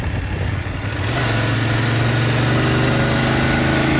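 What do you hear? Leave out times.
BMW GS motorcycle riding along, its engine running under steady wind and road noise.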